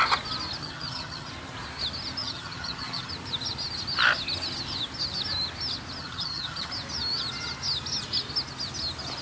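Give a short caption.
A brood of young chicks peeping steadily in a dense, high-pitched chatter. A handful of louder single calls stand out at irregular moments.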